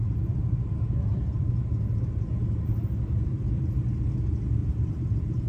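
Silver TVR sports car's straight-six engine running at low revs as the car rolls slowly by, a loud, steady, low exhaust note.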